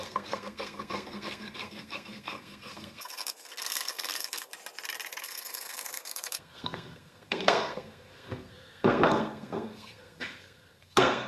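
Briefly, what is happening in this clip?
Carpenter's axe hewing an oak handle blank.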